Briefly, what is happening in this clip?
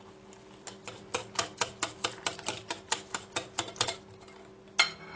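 Stainless wire whisk beating crêpe batter in a glass bowl.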